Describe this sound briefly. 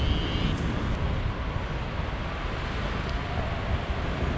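Wind rushing over the microphone of a paraglider pilot's camera in flight: a steady low rumble.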